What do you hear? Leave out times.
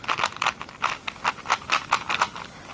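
Plastic 3x3 speed cube being turned fast by hand: rapid, irregular clicking and clacking of the layers, in quick runs with short pauses.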